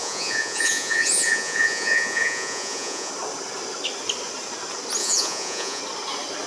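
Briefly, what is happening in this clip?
Steady chirring of insects in the forest canopy, with short high arching chirps.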